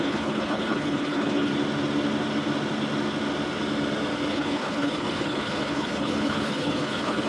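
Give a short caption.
Scag Cheetah zero-turn mower's engine running steadily.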